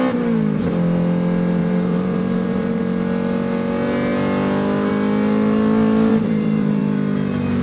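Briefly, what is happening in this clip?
Toyota Starlet KP61's 4A-GE 20-valve four-cylinder engine heard from inside the cabin, pulling hard on track. The revs climb.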